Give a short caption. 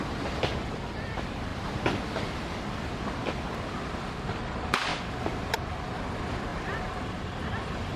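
Steady rushing noise of a large passenger launch under way on a river, its bow wave breaking, with a few sharp clicks.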